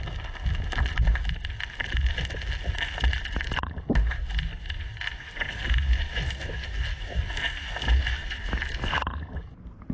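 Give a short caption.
Water sound picked up by an underwater camera.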